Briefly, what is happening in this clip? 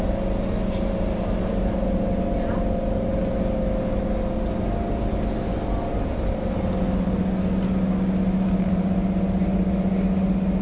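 Singapore MRT train heard from inside the carriage, running and slowing to a stop at a station.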